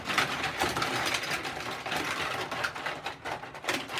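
Plastic bath toys clattering and rattling as they are rummaged out of a plastic wall caddy and dropped into the bath, a dense run of many small knocks.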